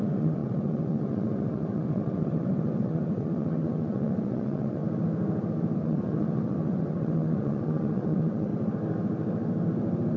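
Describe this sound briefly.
Farm tractor's diesel engine running under steady load as it pulls a seven-shank subsoiler deep through hard ground, a constant low drone with no change in pace.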